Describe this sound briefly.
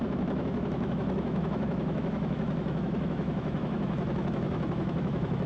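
CH-47 Chinook tandem-rotor helicopter flying overhead, rotors and turbine engines running steadily with a fast low rotor beat.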